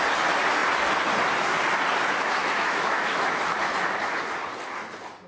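Audience applauding, a steady clapping that fades out near the end.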